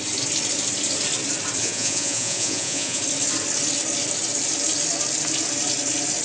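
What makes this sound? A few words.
boiler fan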